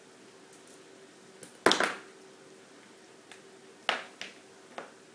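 Small plastic toy figurines clicking and knocking as they are handled: one sharp knock about one and a half seconds in and a few quieter clicks around three and a half to four and a half seconds in, over a faint steady hum.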